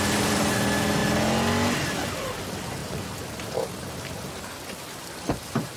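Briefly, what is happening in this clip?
Heavy rain falling on a car and the street. A small car's engine hums underneath, its pitch rising slightly.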